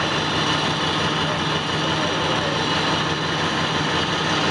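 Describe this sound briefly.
Large diesel engine of a parked fire engine idling, a steady hum with one constant low tone. Faint voices sit under it.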